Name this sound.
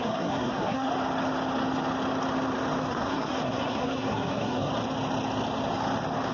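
fire truck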